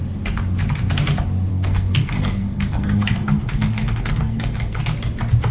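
Fast, irregular typing on a laptop keyboard, many quick key clicks, over a steady low hum.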